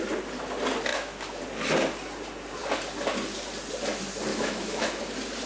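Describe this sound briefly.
Aquarium water running and splashing steadily, as from a tank's filter or aeration.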